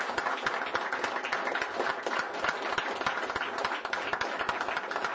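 Audience applauding: many people clapping, a dense, steady patter of claps.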